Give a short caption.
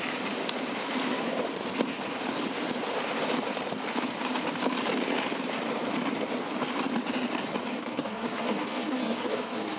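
Dog sled runners sliding over packed snow behind a running husky team, a steady rushing, scraping noise with a few faint clicks.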